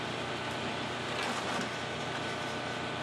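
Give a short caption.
Komatsu PC400LC hydraulic excavator's diesel engine running steadily under load while it pulls apart a wooden house, with a few sharp cracks and crunches of breaking timber.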